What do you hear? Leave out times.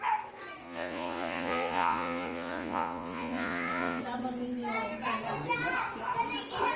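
Several people chatting at once, with children's voices among them and a few short clicks, over a faint steady hum.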